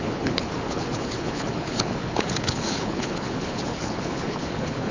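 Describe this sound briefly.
Origami paper being folded and creased between the fingers: a few scattered sharp little ticks and faint rustles of paper over a steady hiss.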